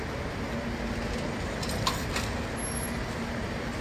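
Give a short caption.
Steady city-street traffic noise with a low engine hum that comes and goes.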